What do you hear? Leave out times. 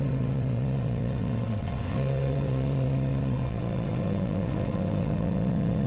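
Racing sidecar engine heard onboard, running hard at high revs with a steady pitch.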